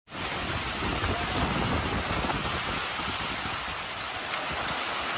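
Steady heavy rain falling on a dirt road and grass, starting abruptly a moment in.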